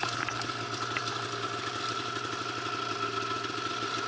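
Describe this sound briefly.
Arctic Cat snowmobile engine idling steadily, with a steady high whine over its hum.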